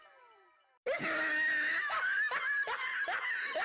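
Falling whistle-like tones slide down and fade out over the first second. After a brief gap, a loud, shrill human scream comes in quick pulses, several a second, until the end.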